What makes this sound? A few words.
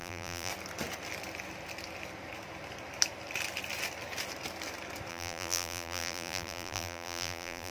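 plastic wrapping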